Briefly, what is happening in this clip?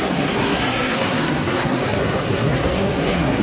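Heavy diesel trucks pulling away, their engines rising in pitch through the gears and dropping back several times, with a steady low engine drone in between and road traffic noise underneath.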